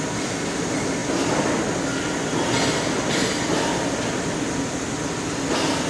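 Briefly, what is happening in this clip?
Six-axis CNC pipe plasma cutting machine running, a steady mechanical drone with a faint whine as its torch head repositions over the pipe, swelling into louder rushes a few times.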